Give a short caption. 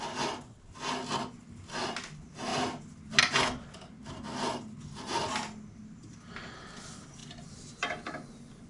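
A hand rubbing back and forth along a turned wooden spindle on the lathe.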